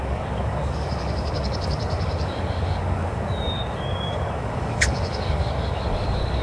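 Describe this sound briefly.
Small songbird repeating short, high chirps over a steady low outdoor rumble.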